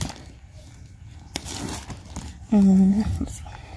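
Plastic shrink-wrap on a cardboard box crinkling softly as the box is handled and moved. A brief hummed voice sound about three seconds in.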